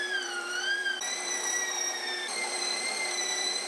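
Electric meat grinder running, grinding pork into mince: a steady motor whine that starts abruptly, its pitch wavering briefly in the first second before settling.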